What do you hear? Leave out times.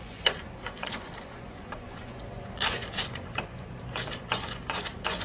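Hand tools clicking on metal fasteners while parts are fastened on a motorcycle engine.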